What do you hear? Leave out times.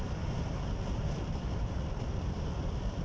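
Steady low road and engine rumble heard from inside a car travelling at highway speed.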